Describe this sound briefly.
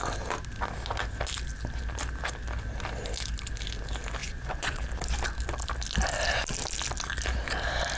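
Eating sounds: chewing and mouth smacking, with wet squishes of fingers mixing rice and gravy on the plate.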